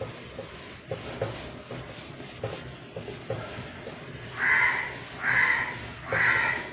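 A crow cawing three times in quick succession about four and a half seconds in, harsh and loud. Under it is the soft rubbing of a whiteboard duster being wiped across the board.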